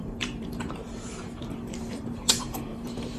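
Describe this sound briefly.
Close-miked wet chewing and lip smacks of people eating fufu (amala) and egusi soup by hand.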